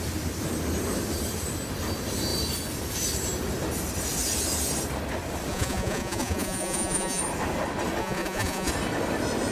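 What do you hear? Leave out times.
Freight train cars rolling steadily past at close range: wheels rumbling and clattering on the rails, with brief high-pitched wheel squeals now and then.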